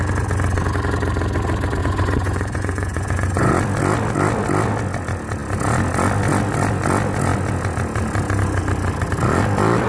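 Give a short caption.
Peugeot Zenith scooter's small two-stroke engine running, revved up and down several times so its pitch rises and falls between steadier idling.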